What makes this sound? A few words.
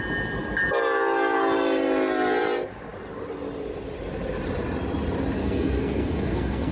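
freight train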